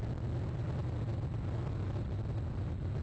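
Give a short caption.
A loud, steady low rumble with a fainter hiss above it, unchanging throughout, with no calls or distinct events.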